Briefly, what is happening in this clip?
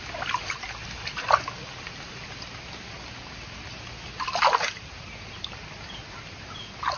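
Water splashing and pouring in about ten short, irregular bursts as a large coconut snail is dipped and rinsed by hand in shallow stream water, with water draining out of its shell. A faint steady stream runs between the bursts.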